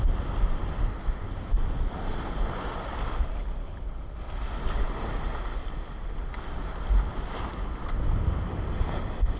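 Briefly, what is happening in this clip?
Surf washing in over the shallows in repeated swells of foamy water.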